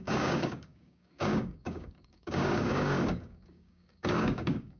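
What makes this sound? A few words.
power tool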